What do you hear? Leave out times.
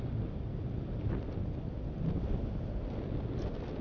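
Wind buffeting the microphone of a camera moving along a road: a steady low rumble, with a few faint ticks.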